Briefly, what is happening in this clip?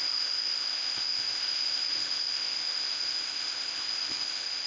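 Squid sizzling as it cooks on a hot slab over a wood fire, a steady hiss with a few scattered crackles. A steady high-pitched tone runs through it.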